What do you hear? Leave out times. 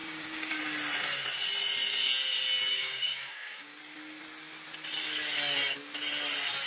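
Angle grinder with a thin cut-off disc cutting through thin-walled square steel tube in four harsh, hissing cuts, with the motor's whine running more quietly between them.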